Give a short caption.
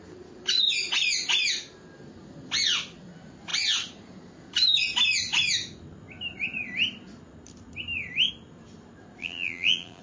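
Ring-necked parakeet calling: several bursts of rapid, harsh squawks repeated many times in quick succession.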